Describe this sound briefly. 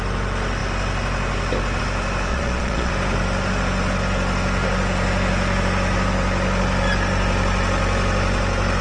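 John Deere 650J crawler dozer's diesel engine running steadily as the machine drives on its freshly reinstalled hydrostatic transmission.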